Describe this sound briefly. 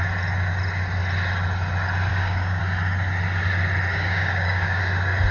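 John Deere 9RT track tractor's diesel engine running steadily under load while pulling a chisel plow.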